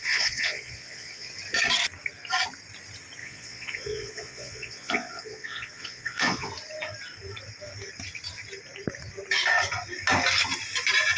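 Fish fillets frying in hot oil in a kadhai with a faint steady sizzle, while a perforated metal slotted spoon scrapes and clinks against the pan as the fried pieces are lifted out. The scraping comes in short bursts about one and a half seconds in and more densely near the end.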